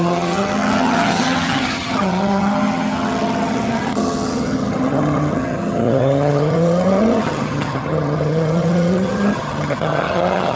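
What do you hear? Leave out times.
A succession of modified cars accelerating away, engines revving up through the gears, their pitch climbing and dropping again and again.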